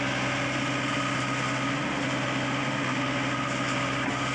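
Sany SY55C mini excavator's diesel engine running at a steady pitch, with a single sharp knock about four seconds in.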